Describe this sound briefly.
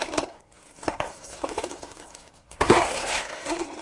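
Crunchy caramel-coated popcorn scooped with a metal spoon from a foil roasting pan and poured into a cellophane treat bag: crisp rustling and clinking.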